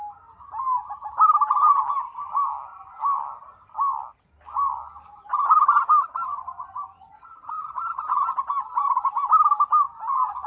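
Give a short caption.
Several zebra doves (perkutut) cooing together: rapid staccato cooing phrases follow one another and often overlap, with only brief gaps.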